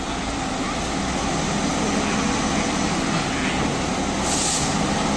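Heavy truck engine running steadily, growing slightly louder. About two-thirds through there is a short hiss of air.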